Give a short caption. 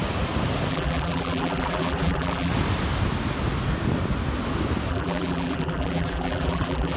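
Ocean surf breaking and washing up a sandy beach, with wind rumbling on the phone's microphone.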